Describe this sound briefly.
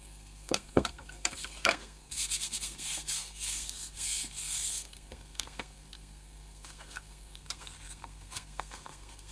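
Hands rubbing and smoothing tape down onto cardboard.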